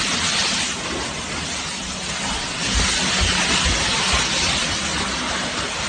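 Steady hiss of background noise, with a few low thumps about three to four seconds in.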